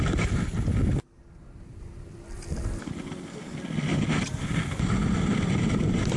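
Wind buffeting the microphone on an open boat, a low rumbling noise that cuts off sharply about a second in and then builds back up.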